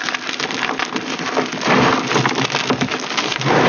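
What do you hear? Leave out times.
Hands crushing and crumbling handfuls of hard pink-dyed gym chalk chunks: a dense run of crunching and crackling, with a couple of short pauses between handfuls.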